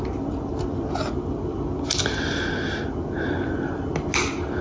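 Trading cards being handled and shuffled: soft card-on-card sliding, with two sharp snaps about two seconds in and near the end, over a faint steady room hum.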